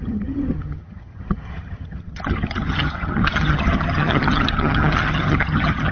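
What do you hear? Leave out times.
Water rushing and splashing past a GoPro mounted on a towed subwing as it glides underwater and near the surface, over a steady low hum. The rushing hiss drops away several times and swells again.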